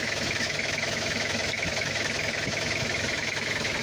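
Turbocharged Toyota Kijang diesel engine idling steadily with an even diesel clatter, soft and not too loud or harsh: the engine running normally after its cylinder head gasket was replaced.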